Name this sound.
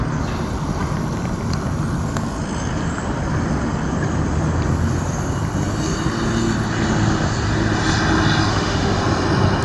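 engine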